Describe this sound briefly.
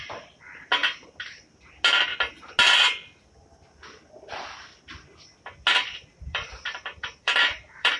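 Light metallic clinks and taps of a hand tube bender and copper pipe being handled. It is an irregular run of quick clicks with a few louder knocks.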